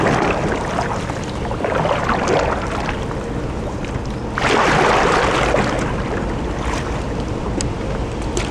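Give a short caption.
Canoe paddle strokes swishing and splashing in the water.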